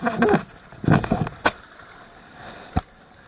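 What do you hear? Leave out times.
Close handling noise.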